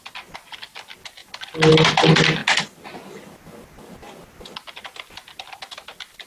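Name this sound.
keyboard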